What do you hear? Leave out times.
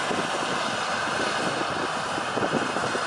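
Maxxi Bimo crawler rice combine harvester running steadily while it cuts and threshes standing rice.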